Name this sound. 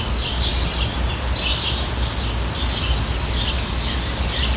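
mourning dove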